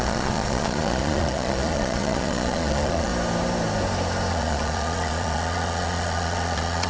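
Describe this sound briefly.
Side-by-side UTV engine running under way on a dirt track, with tyre and road noise.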